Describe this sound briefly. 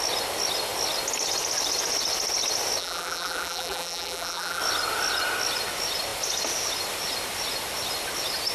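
Birds calling over a steady background hiss.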